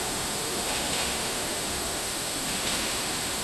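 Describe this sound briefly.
Steady factory-floor noise: a loud, even hiss with a few faint tones in it. Scattered clunks and knocks sound through it.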